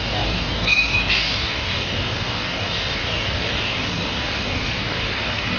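Steady background noise of a factory workshop, with a short high-pitched tone about half a second in.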